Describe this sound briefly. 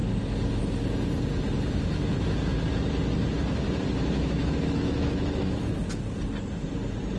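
Heavy truck's engine running steadily as it drives.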